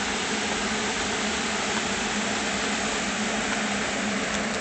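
Electric blower fan inflating an air-dancer tube man, running steadily: a loud, even rush of air over a low steady hum.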